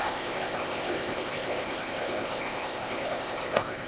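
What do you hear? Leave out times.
Roomba robot vacuum running, a steady motor whir with a constant whine, broken by a few sharp knocks.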